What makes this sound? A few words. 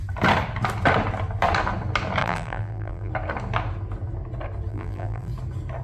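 engine parts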